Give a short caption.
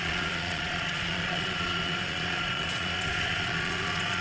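Snowmobile engine running, its pitch wavering up and down with the throttle.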